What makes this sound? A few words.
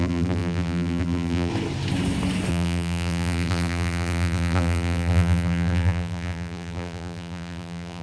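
fountain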